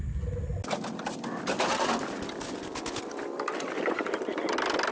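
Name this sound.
scraping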